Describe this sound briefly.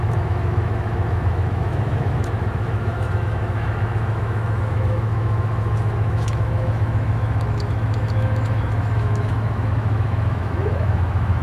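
Diesel freight locomotives running with a steady low rumble as a double-stack container train rolls onto and across a long stone arch bridge.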